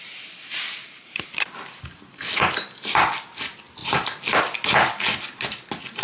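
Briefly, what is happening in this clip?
A spoon stirring yogurt and granola in a glass mug.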